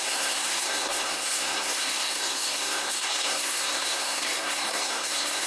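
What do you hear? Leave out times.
Wire-feed (MIG) welder welding a bracket.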